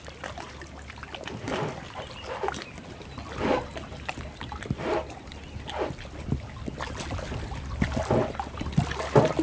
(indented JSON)
{
  "title": "Portugal - Coleja, Portugal",
  "date": "2014-02-20 11:00:00",
  "description": "Coleja, Portugal. Mapa Sonoro do Rio Douro. Douro River Sound Map.",
  "latitude": "41.14",
  "longitude": "-7.24",
  "altitude": "116",
  "timezone": "Europe/Lisbon"
}